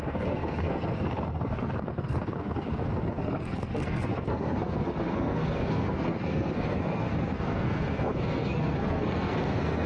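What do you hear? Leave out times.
Sikorsky HH-60 Pave Hawk helicopter running close by, its twin turboshaft engines and main rotor making a steady, loud rush with a rapid rotor beat as it hovers low and taxis.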